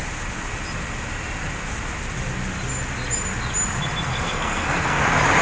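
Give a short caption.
Street traffic heard from a bicycle: a steady low rumble with wind on the microphone.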